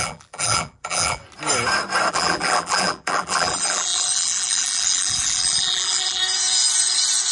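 Hand file scraping in repeated strokes across the steel head of a Rinaldi Milano carpenter's axe, about two or three strokes a second. From about three and a half seconds in, a handheld rotary tool runs steadily with a high whine as it grinds at the axe head.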